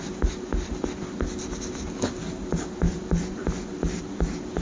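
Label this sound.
oil pastel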